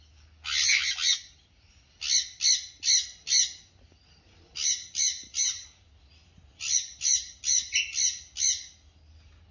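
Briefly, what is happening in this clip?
Sun conures screeching.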